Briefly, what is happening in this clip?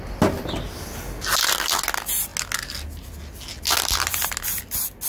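Aerosol spray paint cans hissing as paint is sprayed.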